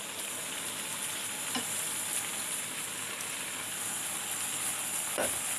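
Pan of polao rice simmering as its water cooks down, a steady bubbling sizzle. A few knocks of a wooden spatula against the bowl and pan as masala is scraped onto the rice, a faint one about one and a half seconds in and the loudest near the end.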